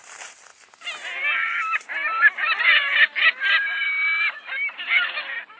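A loud burst of honking animal calls, many overlapping and wavering in pitch, starting about half a second in and lasting about four and a half seconds with short breaks. It sounds tinny and cut off at top and bottom, like a sound clip laid over the footage.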